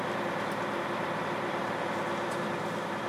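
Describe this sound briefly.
Truck engine running steadily, a constant mechanical drone with a held hum.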